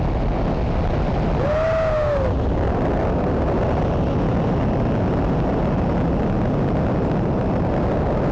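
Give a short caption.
Loud, steady wind buffeting the microphone of a camera carried in flight on a paraglider. A few short wavering whistles rise above it.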